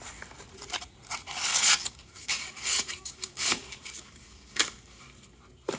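Rubbing and scraping of foam and cardboard packing being handled, loudest about one and a half seconds in, with several sharp clicks and knocks of small hard objects.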